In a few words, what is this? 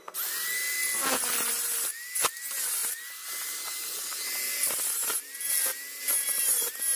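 angle grinder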